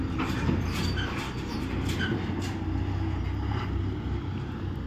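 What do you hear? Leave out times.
Diesel engine of a loaded lorry running as it pulls slowly away, a low steady drone with scattered knocks and clatters.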